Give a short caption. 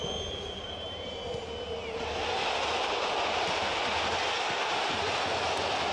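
Football stadium crowd: high whistles over a steady crowd noise.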